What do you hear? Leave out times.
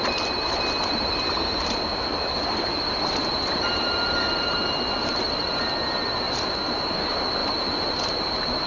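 A gull calling in short runs of high cries over the steady rush of a stream.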